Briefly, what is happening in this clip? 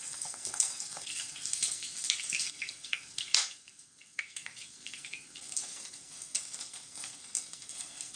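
Eggs and sausages sizzling and spitting in hot oil in a frying pan.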